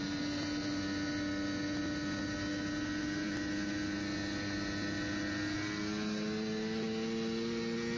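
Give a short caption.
Sport motorcycle engine running hard at high motorway speed.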